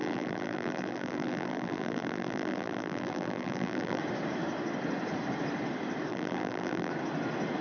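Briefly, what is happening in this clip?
Enclosed autorack cars of an FEC freight train rolling steadily past: continuous, even noise of steel wheels on rail.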